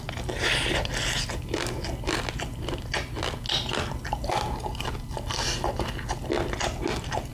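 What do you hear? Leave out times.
A person chewing and crunching quail meat and its small, soft bones close to the microphone, with irregular crunches and bites throughout.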